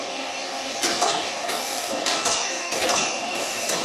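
Doosan CNC lathe tool turret indexing during a tool change to T03: a run of uneven mechanical clunks and whirs starting about a second in, over the steady hum of the running machine.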